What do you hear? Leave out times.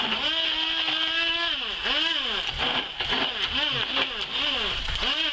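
Stick blender puréeing cooked parsnips and onions in a saucepan.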